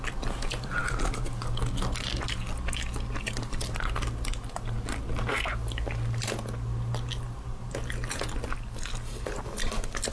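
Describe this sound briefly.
Close-up eating sounds of crab shell and claw pieces being bitten and crunched, with chewing between many sharp irregular cracks.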